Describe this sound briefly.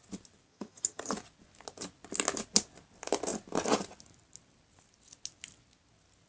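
Glossy blue slime being squished and poked by hand, giving quiet crackles and small air-bubble pops.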